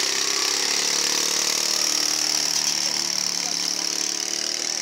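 The 150 cc engine of a homemade two-wheel-drive fat-tyre motorcycle running steadily as the bike rides off, with a high steady whine over the engine note.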